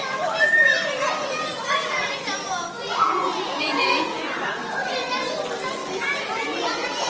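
Many young children's voices chattering and calling out over one another.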